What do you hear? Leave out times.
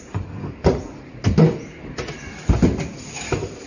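Stainless steel drying trays being slid along the racks of a drying cabinet: a series of metal clanks and knocks.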